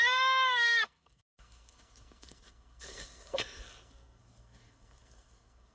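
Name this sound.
goat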